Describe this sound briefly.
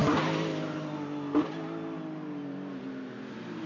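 Maserati MCXtrema's twin-turbo 3.0-litre V6 at full throttle on track: several rising runs of engine pitch, each cut by a sudden drop at an upshift.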